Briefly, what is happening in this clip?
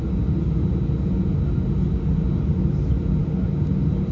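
Steady low rumble inside the cabin of a British Airways Airbus A319 during taxi, its jet engines at idle thrust, with a faint steady whine above it.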